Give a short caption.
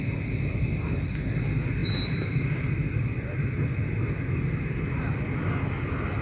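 Crickets chirring in a steady, unbroken high trill.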